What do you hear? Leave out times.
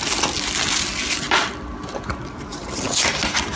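Hands tearing open a small cardboard blind box and crinkling the foil wrapper inside: sharp, irregular crackles and tearing.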